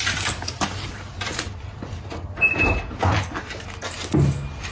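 Footsteps, then the door of a 2016 Mazda 3 being opened and shut: several knocks, the loudest thump about four seconds in, with a short high beep in between.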